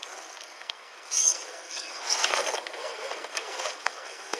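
Radio-controlled scale crawler picking its way over roots and dirt: faint scrabbling and ticking from its tyres and drivetrain, starting about a second in. A few short high chirps sound over it.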